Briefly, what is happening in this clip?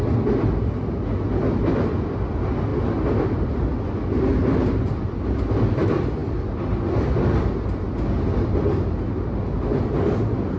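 Sobu Rapid Line commuter train running at speed, heard from inside the car: a steady rumble of wheels on rail, with repeated clacks over the rail joints.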